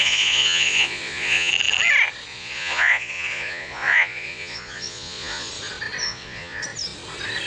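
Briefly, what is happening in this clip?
Frogs calling.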